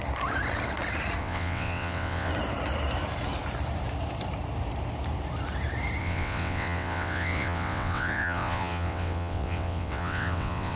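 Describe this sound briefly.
Losi desert truck RC car's electric motor whining, its pitch rising and falling again and again as it speeds up and slows on dirt and grass, over a steady low rumble.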